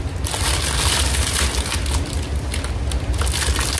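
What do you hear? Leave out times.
Plastic wrapping crinkling as hands unwrap new gauge lenses: faint scattered crackles.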